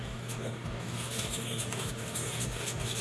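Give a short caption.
Thick cream soup being stirred in a metal pot.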